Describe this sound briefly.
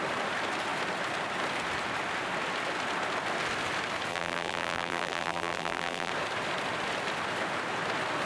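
Hailstorm with heavy rain pounding on garden shrubs, lawn and patio: a steady, dense downpour of countless small impacts with no letup.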